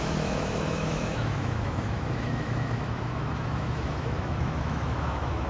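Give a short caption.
Steady road traffic in a city street.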